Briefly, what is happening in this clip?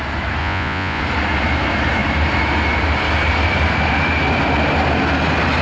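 Handley Page Victor K2 tanker taxiing slowly with its four Rolls-Royce Conway jet engines running.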